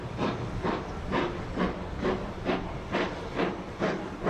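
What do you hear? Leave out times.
BR Standard Class 2MT 2-6-0 steam locomotive, a two-cylinder engine, working hard as it pulls a train away.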